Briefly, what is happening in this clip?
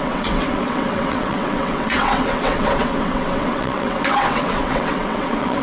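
A spatula stirring and scraping chopped pork in a frying pan.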